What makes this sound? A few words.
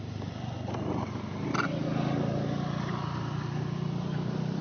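vehicle engine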